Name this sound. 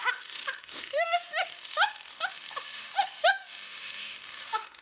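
laughter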